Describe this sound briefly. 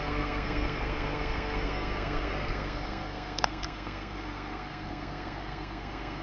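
Homemade 12-volt ice-chest air conditioner running, its fan blowing air through a finned coil while the water pump circulates ice water: a steady whir with a low hum.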